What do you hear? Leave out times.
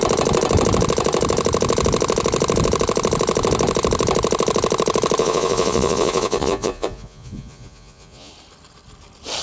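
Planet Eclipse Geo 4 compressed-air paintball marker firing in ramping mode.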